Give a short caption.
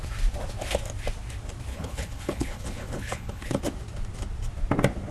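Scattered small clicks and knocks of hand tools and plastic miniature circuit breakers being handled on a wooden table, as a screwdriver works the breakers' terminal screws.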